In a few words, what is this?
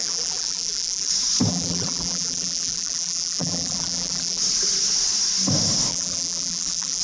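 paddle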